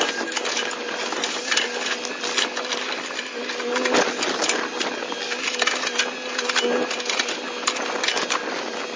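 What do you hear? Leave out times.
Mini excavator running while its bucket digs out soil and roots around a tree stump.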